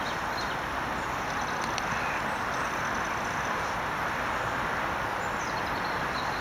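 Steady outdoor background hiss, with a few faint high chirps like distant birds and a single sharp click about two seconds in.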